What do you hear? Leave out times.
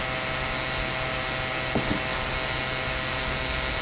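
Steady electrical hum with hiss and several steady tones.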